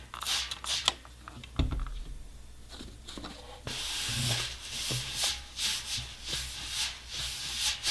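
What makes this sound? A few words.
wiping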